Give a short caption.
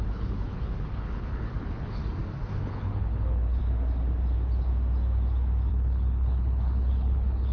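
Steady low rumble of traffic on the elevated FDR Drive highway.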